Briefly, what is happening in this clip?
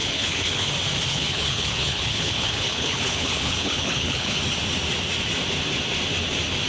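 Freight train of loaded steel-coil flatcars rolling past, a steady rumble and clatter of steel wheels on the rails.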